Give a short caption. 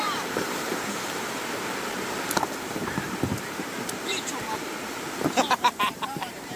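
Shallow river water rushing steadily over a line of stones.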